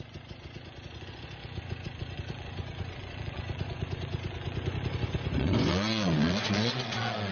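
KTM enduro motorcycle engine running at low revs under load, getting louder, then revved hard twice about six seconds in, the pitch rising and falling each time.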